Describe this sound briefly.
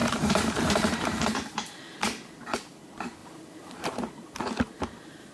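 Irregular clicks, knocks and rustles of things being handled.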